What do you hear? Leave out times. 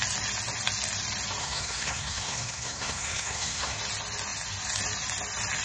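Sliced onions and green chilli sizzling in hot oil in a pan while being stirred with a silicone spatula, with a few faint knocks.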